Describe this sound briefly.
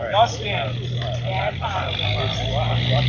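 Indistinct voices of players and spectators chattering and calling around the ball field, over a steady low hum.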